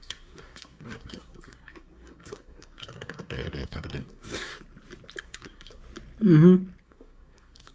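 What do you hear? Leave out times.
A person chewing a mouthful of salmon-avocado sushi ball with tempura crumbs inside, with many small wet clicks and crunches of the mouth.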